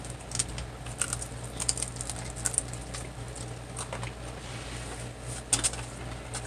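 Eating sounds: scattered small crisp clicks and smacks of chewing and biting into breaded fried chicken wings, over a low steady hum.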